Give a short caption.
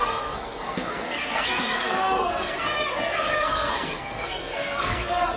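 Game sound of a live basketball game on a hardwood court: the ball thudding as it is dribbled, sneakers squeaking in short sharp chirps, and players and spectators calling out, echoing around a large gym.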